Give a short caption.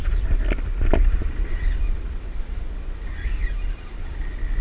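Wind buffeting the microphone as a steady low rumble, with a few sharp knocks.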